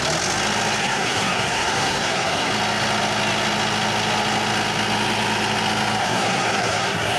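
Diesel generator set's multi-cylinder engine starting up and settling at once into a steady, even run.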